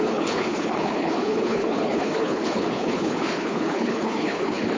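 R188 subway train standing at an underground platform, its onboard equipment giving a steady, even hum. A single faint click comes about half a second in.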